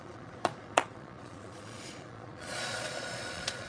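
Two sharp taps about a third of a second apart as a deck of tarot cards is handled on a wooden table. Past halfway comes a soft hiss of about a second and a half: a long breath drawn in through the nose.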